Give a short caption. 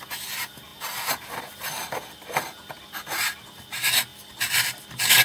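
A screw-base light bulb being twisted into a tight lampholder, its threads scraping and grinding in short strokes despite a little oil.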